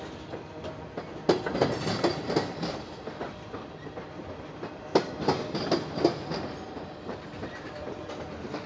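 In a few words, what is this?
freight train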